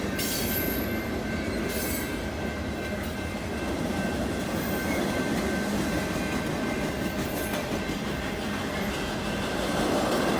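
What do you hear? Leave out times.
Freight cars rolling over a road grade crossing: a continuous rumble and clatter of steel wheels on rail.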